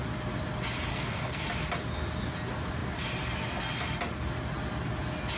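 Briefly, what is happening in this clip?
Steen ST 828 drumstick deboning machine running.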